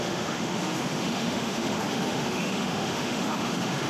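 Steady rushing background noise, even throughout, with a few faint ticks.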